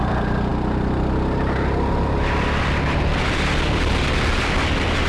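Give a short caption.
Rental go-kart engine running at speed from the driver's seat, its pitch rising slowly as the kart gains speed along the straight.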